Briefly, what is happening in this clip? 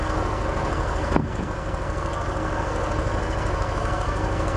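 Kohler 17 hp diesel engine of a Wood-Mizer LT15 portable sawmill running steadily.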